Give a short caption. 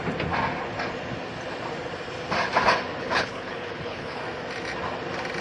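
Hydraulic excavator with a demolition crusher crushing reinforced concrete.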